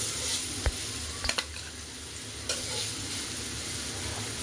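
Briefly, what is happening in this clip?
Jackfruit-seed patties sizzling steadily in shallow oil in a frying pan, with a few sharp taps and scrapes of a spatula against the pan.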